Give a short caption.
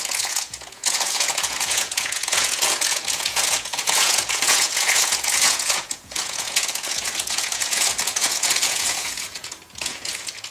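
A clear plastic bag crinkling loudly as grey plastic model-kit sprues are handled inside it and pulled out.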